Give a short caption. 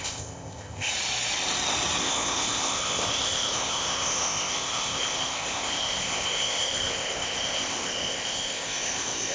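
Ryobi 10-inch battery-powered chainsaw running and cutting through logs, its motor whine wavering as the chain bites into the wood.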